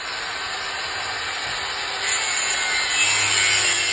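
A hand-held tool working on the truck's front end, making a steady scratchy hiss that grows louder about two seconds in.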